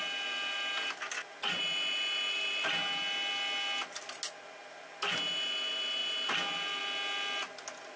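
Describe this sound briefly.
Manual roller tube bender forming a steel tube.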